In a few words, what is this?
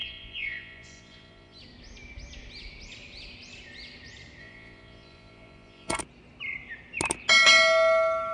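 myna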